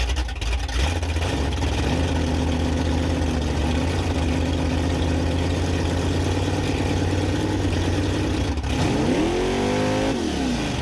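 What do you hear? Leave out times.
Mega truck's engine running loud and low as the truck rolls along, picked up by a microphone under the chassis.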